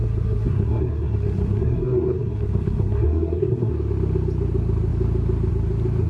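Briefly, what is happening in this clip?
Exhaust of a Mitsubishi Lancer Evolution X GSR's turbocharged 2.0-litre four-cylinder engine, revved in quick blips while the car stands still.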